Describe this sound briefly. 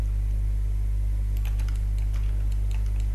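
Scattered computer keyboard key presses and mouse clicks.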